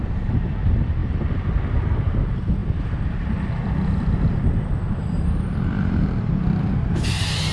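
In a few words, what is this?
vehicle engine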